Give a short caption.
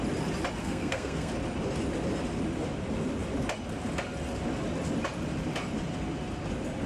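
Indonesian KAI passenger coaches rolling past close by: a loud, steady rumble of steel wheels on the rails, with sharp clicks as the wheels cross rail joints.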